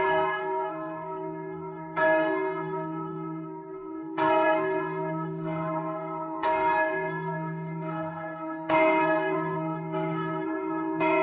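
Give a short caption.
Church bells ringing.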